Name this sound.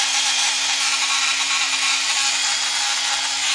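oscillating multi-tool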